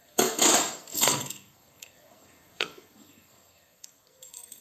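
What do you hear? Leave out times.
Aluminium cooking pot being handled: scattered metal knocks and clicks.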